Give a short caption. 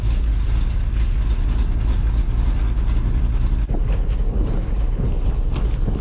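GMC 6500 dump truck running as its tipped box is lowered after dumping a load of sawdust.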